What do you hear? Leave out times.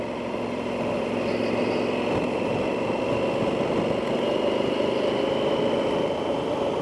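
Yamaha XT1200Z Super Tenere's parallel-twin engine running on the move, over a steady rush of wind noise, picked up by a microphone inside the rider's helmet.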